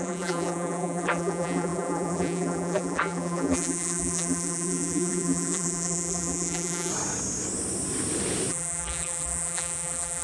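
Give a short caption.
Summer insects chirring in a steady high-pitched drone.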